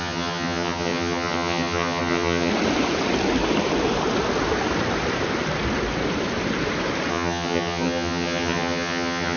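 Stream of water rushing steadily, a constant even hiss with no breaks.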